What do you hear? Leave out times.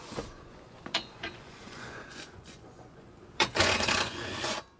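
Scattered metallic clinks and knocks of tools and loose metal parts as the tubular steel knee brace under a pickup's steering column is unbolted and pulled out.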